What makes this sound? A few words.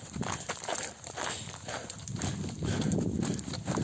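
footsteps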